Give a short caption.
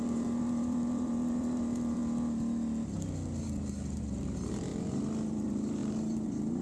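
Can-Am Renegade ATV's V-twin engine running at steady revs. Its pitch dips and climbs again several times as the throttle is eased off and opened up on the trail.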